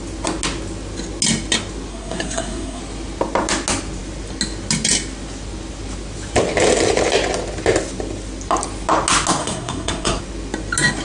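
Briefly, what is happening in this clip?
Boiled quail eggs clicking and knocking against a glass jar and against each other as they are put in by hand, in irregular sharp taps, with a few brief duller scuffing sounds between them.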